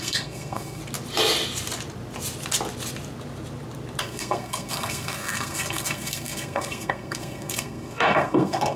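Hands handling and picking at a cardboard fireworks canister shell: paper rustling, scraping and small clicks, with a few sharp knocks near the end.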